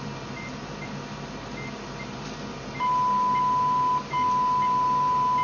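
A steady 1 kHz test tone comes on about halfway through, drops out briefly once, then resumes, as a Wavetek Stabilock 4015 communications monitor starts measuring a receiver's audio frequency response. Faint short high beeps repeat throughout.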